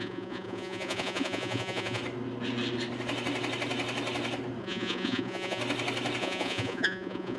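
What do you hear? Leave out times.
Drill press motor running steadily while a 1-3/8 inch Forstner bit bores a test hole in plywood.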